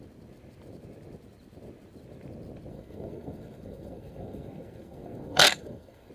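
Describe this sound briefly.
A mountain bike being ridden, heard from a camera on the bike or rider.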